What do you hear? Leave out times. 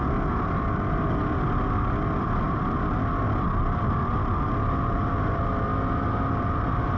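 305 sprint car's small-block V8 running hard under load, heard from the cockpit. Its loud, steady note wavers slightly in pitch.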